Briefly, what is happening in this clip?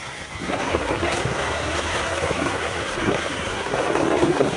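Engine of a cầu cào paddy mud-leveling rig running steadily as it drags its leveling board through flooded rice-field mud.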